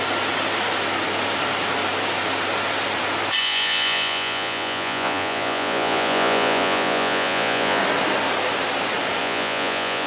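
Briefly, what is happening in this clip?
Reignmac RMD6025M double end tenoner running, a steady rushing machine noise.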